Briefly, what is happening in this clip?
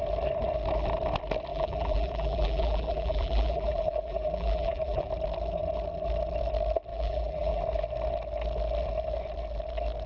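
Mountain bike riding over a dirt singletrack: continuous tyre, chain and frame rattle on rough ground, with heavy wind rumble on the microphone and a steady drone underneath.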